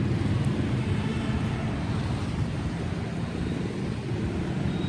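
Busy street traffic, mostly motorbikes and scooters: a steady drone of small engines passing on the road.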